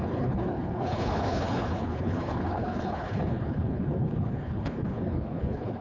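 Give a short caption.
Car driving: steady road and tyre noise.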